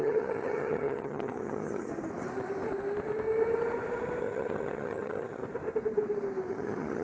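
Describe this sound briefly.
Indoor go-kart running at speed, heard from on board, a whining motor tone that drops and climbs again several times as the kart slows for corners and accelerates out.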